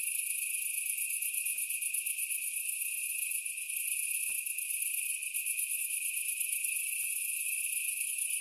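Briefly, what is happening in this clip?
Chorus of cicadas singing: a steady, high-pitched buzz that never lets up.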